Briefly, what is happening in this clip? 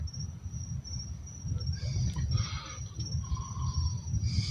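Night insects trilling in one steady high tone over a low, uneven rumble.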